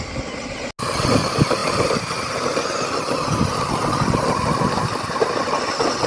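Cub Cadet XT1 riding lawn mower's engine running steadily as the mower is driven across the grass.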